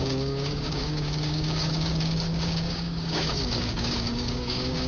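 Nissan Micra 1.0-litre rally car heard from the cabin under hard acceleration on a wet gravel stage. The engine note climbs slowly, then drops at a gear change about three and a half seconds in, over steady road noise and the patter of gravel and water thrown up under the car.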